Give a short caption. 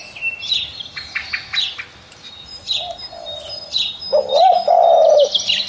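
Mourning dove cooing.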